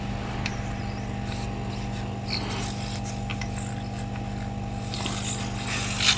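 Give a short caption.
Steady electrical hum of bench equipment while two soldering irons heat solder on a laptop motherboard. Faint crackling comes with two short stretches of high-pitched sizzling, from flux and solder boiling under the iron tips.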